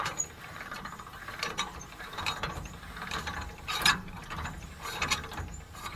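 Dump trailer's tongue jack being cranked down, its gears clicking and knocking irregularly as the tongue's weight comes onto the tongue weight scale.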